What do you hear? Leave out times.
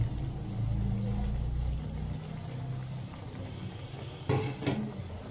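Coated vegetable chops deep-frying in hot oil in an aluminium karahi, a soft steady sizzling and bubbling.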